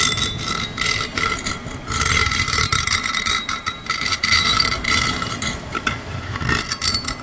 Trachoulas Beach, Gortina, Greece - Baglama slide against the rocks
You can hear a baglama sliding against the rocks, and some sea waves on the background. It was a really hot day.